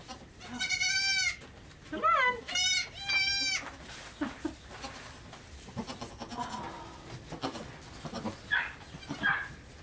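Goats bleating: four loud, high-pitched bleats in quick succession in the first half, one bending in pitch, then fainter bleats and shuffling through straw toward the end.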